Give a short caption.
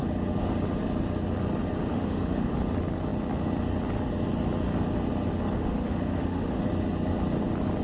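A boat's engine running steadily under way, a constant drone with several even tones, over the rushing of water churned up in its wake.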